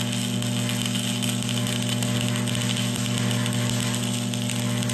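Stick-welding arc crackling steadily as a flux-coated electrode is dragged along a steel plate, with a steady low hum underneath.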